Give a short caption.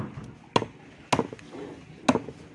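Large machete chopping grouper flesh on a round wooden chopping block: about a dozen sharp, irregular knocks, the blade striking the wood through the fish.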